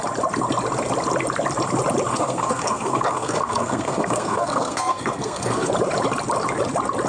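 Dry ice bubbling hard in a metal tumbler of cold tap water: a dense, steady fizzing and gurgling made of many rapid little pops.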